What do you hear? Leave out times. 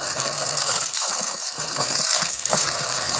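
Garden hose spray nozzle shooting a steady stream of water with a constant hiss, splashing irregularly as the stream hits a miniature horse's face and muzzle.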